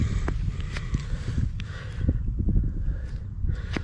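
Gloved hands rubbing and turning a small dug-up metal fixture to clear the soil off it: rustling of gloves and jacket sleeve with a few light clicks, over a steady low rumble.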